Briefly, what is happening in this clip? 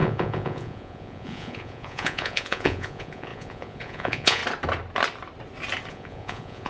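Dishes and utensils clinking and knocking at a kitchen sink.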